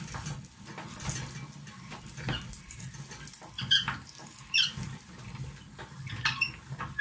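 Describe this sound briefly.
Hand-cranked metal meat grinder grinding shelled walnuts as the crank turns, with repeated short high squeaks.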